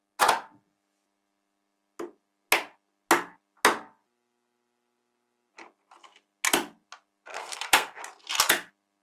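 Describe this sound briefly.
Small magnetic balls clicking together as hands snap sheets and blocks of them onto a build. The clicks come in scattered bursts.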